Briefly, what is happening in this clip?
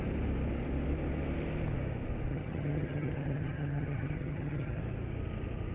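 Vehicle engine running with tyre and road noise, heard from inside the cab while driving.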